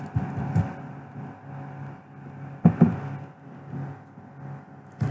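Two sharp computer-mouse clicks about two and a half seconds in, as a screenshot region is selected, over a steady electrical hum. A short hiss comes near the end.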